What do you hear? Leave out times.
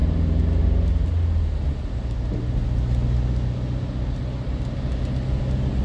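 Car cabin noise while driving on a wet road: a steady low drone from the engine and road, shifting slightly in pitch with speed, over a hiss of tyres on wet pavement.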